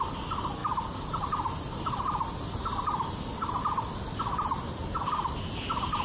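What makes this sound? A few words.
bird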